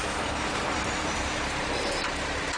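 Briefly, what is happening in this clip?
Inside the cab of a MAZ tanker truck on the move: the diesel engine runs steadily with road noise, and short clicks and knocks come from the cab now and then.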